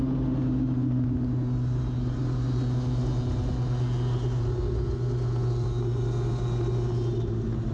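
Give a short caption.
Lambretta racing scooter's two-stroke engine at high revs, heard onboard.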